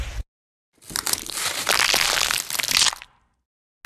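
A loud, dense crunching and crushing sound lasting about two seconds, starting about a second in, made of many sharp cracks. It is preceded by a short, low rubbing noise that cuts off abruptly.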